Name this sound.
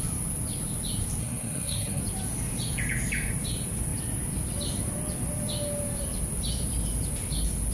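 bird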